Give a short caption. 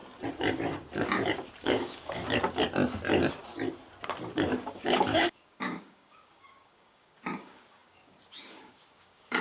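Domestic pigs grunting, a dense, continuous stretch of overlapping grunts.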